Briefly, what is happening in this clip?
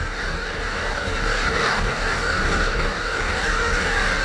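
BMW F650GS motorcycle cruising at motorway speed.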